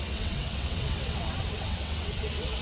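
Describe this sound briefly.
Steady low hum and hiss of a fairground tower ride's machinery, with faint voices in the background.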